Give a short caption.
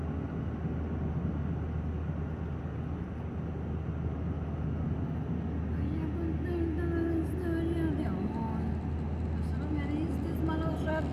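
Steady road noise inside a moving van.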